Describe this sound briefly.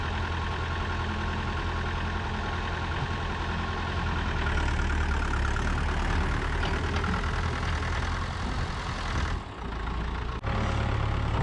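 Mahindra tractor's diesel engine running steadily while it raises its hydraulic tipping trailer to dump a load of soil.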